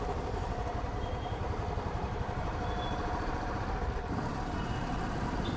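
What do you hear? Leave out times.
Royal Enfield Standard 350's single-cylinder engine running under way through city traffic.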